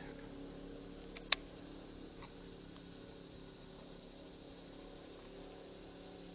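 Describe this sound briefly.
Steady electric hum of a bass boat's trolling motor.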